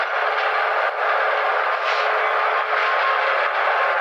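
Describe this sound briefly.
A sound-design texture in a deathstep mix: a mid-range grainy noise with a few faint held tones and no beat or bass, slowly growing louder.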